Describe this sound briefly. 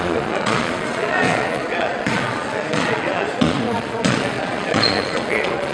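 Basketball dribbled on a gym floor.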